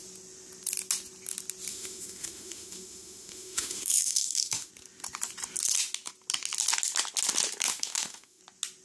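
Clear plastic shrink-wrap being torn and peeled off an L.O.L. Surprise ball, crinkling. At first there are scattered crackles as the ball is turned in the hands. From about three and a half seconds in, the crinkling and tearing come thick and fast as the wrap is pulled away.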